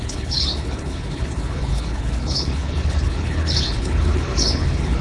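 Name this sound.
bird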